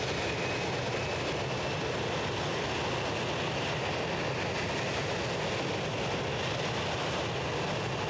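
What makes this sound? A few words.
jet engine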